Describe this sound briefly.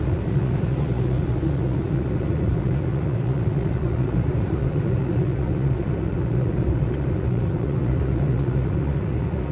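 Steady low rumble of a car cruising at highway speed, engine and tyre-on-road noise heard from inside the cabin.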